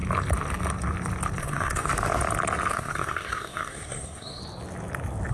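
Hot drink poured in a steady stream from a cast-iron teapot into a metal camping mug, splashing into the liquid already in it; the sound thins out after about four seconds.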